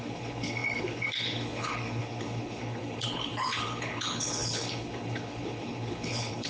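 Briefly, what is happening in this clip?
Fork and spoon clinking and scraping against a stainless steel bowl of soup noodles: a handful of short, scattered clicks over a faint steady hum.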